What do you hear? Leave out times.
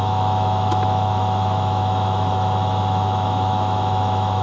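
Metal lathe running steadily with a strong motor hum while a parting tool cuts through a bolt spinning in the chuck, parting off a threaded insert.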